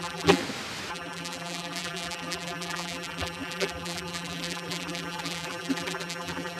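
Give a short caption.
Steady wind buffeting the microphone, with a few sharp knocks and clacks from a plastic storage tote as its lid is lifted off and the box is handled.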